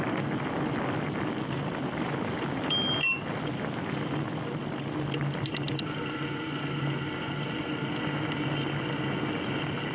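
A small bell rung twice in quick succession about a third of the way in, over a steady low hum from the moving ride. A few quick clicks follow a couple of seconds later.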